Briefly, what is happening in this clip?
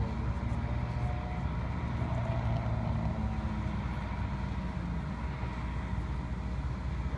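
Steady low rumble of vehicle engines and road traffic.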